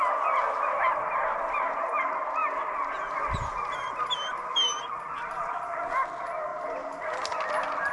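A pack of deer hounds baying while running a deer, a steady chorus of many overlapping short calls.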